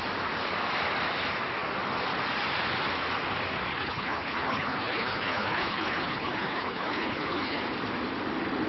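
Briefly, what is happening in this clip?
Steady roar of traffic on a busy multi-lane highway below, cars and trucks passing continuously.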